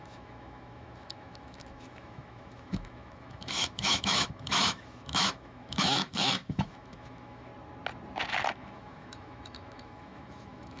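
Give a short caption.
Ridgid 18 V cordless drill run in a series of short trigger bursts, driving Kreg screws into pocket holes in pine skirting. The bursts come in a cluster early on and again later.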